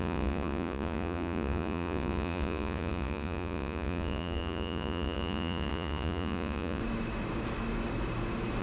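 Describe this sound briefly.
New York City subway train running along the platform: a loud, steady rumble of wheels on rail, with a high whine that steps in pitch a few times.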